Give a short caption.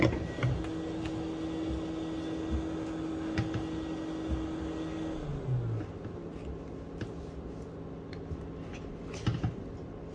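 Handling noises as a phone's glass back is worked with a suction cup and a playing card: a few sharp clicks and knocks.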